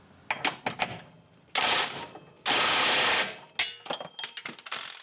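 A wrench running down the mounting bolt of a new rear shock absorber: a few clicks, two loud quick bursts of rapid mechanical rattling, then light metallic clinks near the end.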